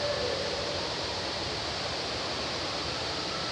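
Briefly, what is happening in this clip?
Steady rush of falling water, an even hiss without breaks, from the waterfall or water feature of the otters' exhibit pool.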